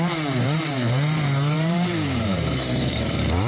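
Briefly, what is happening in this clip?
Chainsaw cutting through xà cừ (African mahogany) wood. The engine runs continuously at high speed.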